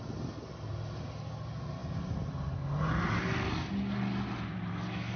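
Emissions-deleted Ford F-350 diesel pickup accelerating away, its engine note climbing about three seconds in with a louder rush, then holding steady.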